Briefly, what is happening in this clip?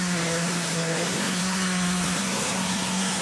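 John Deere hot farm stock pulling tractor's diesel engine at full throttle under load, pulling the weight-transfer sled.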